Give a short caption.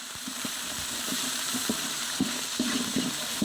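Hot oil in a large aluminium pot sizzling as spices are tempered.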